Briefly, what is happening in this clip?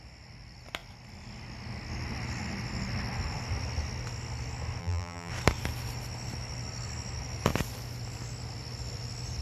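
A continuous high-pitched insect trill, like a cricket's, over a steady low hum, with a few sharp clicks.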